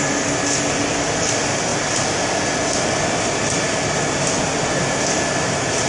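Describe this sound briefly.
Automatic bottle labeling, collating and film-wrapping machinery running with a steady mechanical hum.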